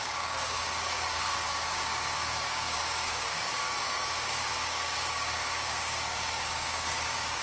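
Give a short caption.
Film projector running: a steady motor hum and whir with an even hiss, unchanging throughout.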